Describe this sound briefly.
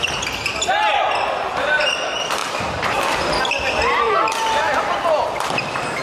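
Badminton doubles rally in a large hall: repeated sharp racket hits on the shuttlecock, with sneakers squeaking on the wooden court floor and voices in the hall.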